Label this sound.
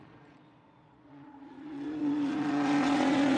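race car engine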